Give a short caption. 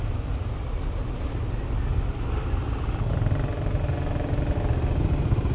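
Steady low outdoor rumble with three sharp clicks.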